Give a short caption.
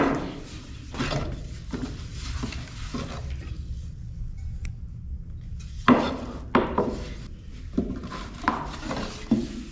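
Long thin wooden rolling pins rolling and knocking against low wooden boards as dough is rolled out into very thin sheets for tiri bread.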